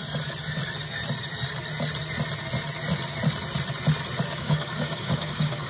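Electrically driven Teching all-metal model turbofan engine spinning on its stand as the throttle is worked: a steady hiss with an irregular crunchy, grinding rattle underneath. The owner puts the rattle down to fan blades that sit loosely together, not to a real grind; the bearings are ball bearings.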